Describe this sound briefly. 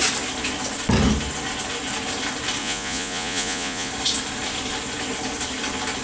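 Hair being handled and untwisted close to the microphone.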